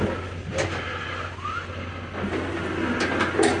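Symphonic VR-701 VHS VCR loading a just-inserted cassette: faint mechanism whirring with a few soft clicks and a short rising whine.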